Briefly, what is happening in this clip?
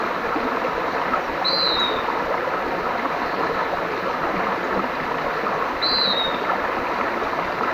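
Mountain stream flowing steadily.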